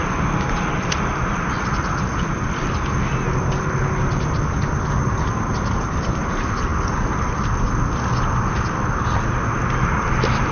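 A steady high-pitched insect drone over a low outdoor rumble, with one sharp click about a second in and faint scattered ticks.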